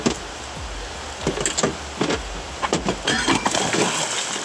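A hooked coho salmon thrashing at the surface: a quick run of sharp splashes and knocks from about one and a half seconds in.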